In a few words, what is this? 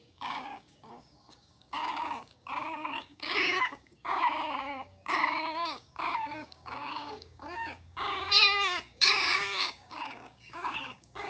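dog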